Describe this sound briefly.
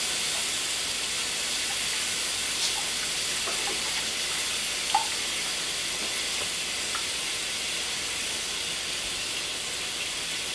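Wire whisk stirring a cheese sauce in an enameled cast-iron pot.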